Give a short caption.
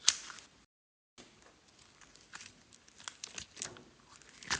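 Sticky pink slime being squeezed and pulled out of a rubber pineapple squishy toy by hand, making irregular wet clicks and crackles.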